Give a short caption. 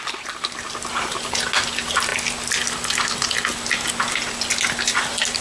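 Miniature pinscher chewing raw chicken: many short, irregular wet clicks and smacks of jaws and tongue.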